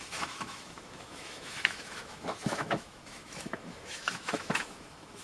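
Pages of a paper magazine being turned and handled by hand: a run of short, irregular rustles and flicks.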